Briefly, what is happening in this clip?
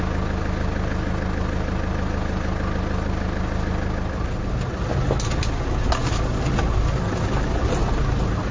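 Land Rover Defender engine idling steadily, heard from inside the cab.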